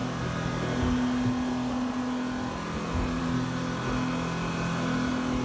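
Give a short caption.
A speedboat's 250 hp outboard motor running steadily at cruising speed, an even engine drone with wind rumble and the hiss of water rushing past.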